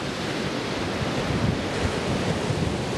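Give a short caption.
Ocean surf breaking and washing up a sand beach, with gusty wind buffeting the camera's built-in microphone.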